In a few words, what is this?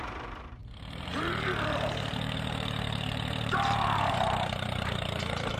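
tractor engine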